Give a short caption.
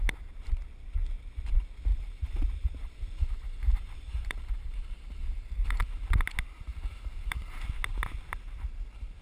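A snowboard sliding and scraping over tracked, packed snow on a downhill run, with many sharp knocks and clacks as it rides over bumps and wind rumbling on the camera's microphone.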